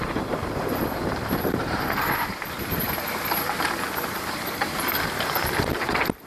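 Mountain bike rolling fast down a dirt trail: tyre noise and rapid rattling and knocking of the bike over bumps, with wind on the microphone. The noise drops off sharply about six seconds in, leaving a few separate knocks.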